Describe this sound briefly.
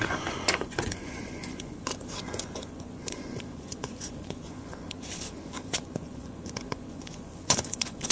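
Hands tearing and crinkling packaging to open a mailed package, in intermittent rustles and small clicks.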